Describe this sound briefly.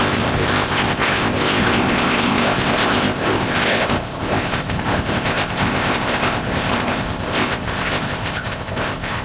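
Dense crackling rustle of loose straw and hay bedding being emptied from a woven sack and pushed and spread by hand inside a wooden hog house.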